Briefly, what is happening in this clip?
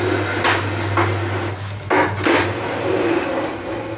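Plywood lathe stand with a crank-and-gear lift being handled: about six separate wooden knocks and clunks at irregular intervals.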